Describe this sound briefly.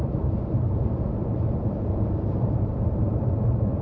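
A car driving at highway speed on an interstate: steady, low tyre rumble and road noise with an engine drone, unbroken throughout.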